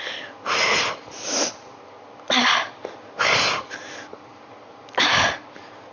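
A woman's forceful breathing while doing crunches: short, sharp breaths in and out, about one every second, some with an abrupt huff.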